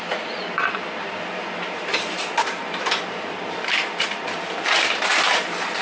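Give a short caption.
Irregular clicks, taps and knocks of kitchen food preparation: trays, garlic cloves and a knife handled on a wooden cutting board.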